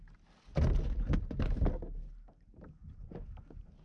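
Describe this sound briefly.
Knocks and heavy thumps of a fish and gear being handled on a plastic fishing kayak.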